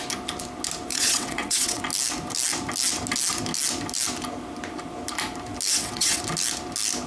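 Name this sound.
ratchet wrench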